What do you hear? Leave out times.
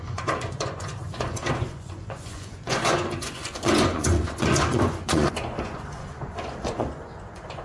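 Hand ratchet clicking in short runs, with scattered clicks and knocks, as a socket turns out the bolts holding the front fender.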